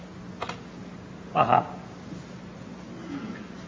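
Papers and a folder being handled at a lectern, picked up by the lectern microphone: a light click, then a short, louder knocking rustle about one and a half seconds in, over a faint steady hum from the sound system.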